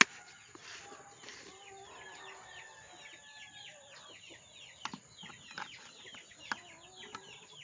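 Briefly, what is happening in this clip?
Young chicks peeping without pause in short falling chirps.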